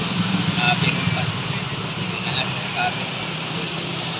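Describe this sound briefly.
A motorcycle engine running steadily close by.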